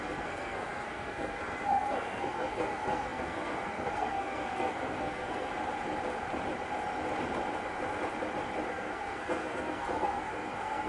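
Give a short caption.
JR East Tokaido Line local electric train running at speed between stations.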